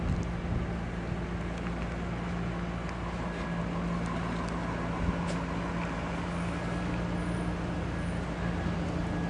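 Steady mechanical drone with a constant low hum, and a few faint clicks.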